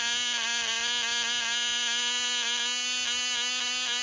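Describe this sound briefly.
Cox .049 glow engine on a small model plane running flat out.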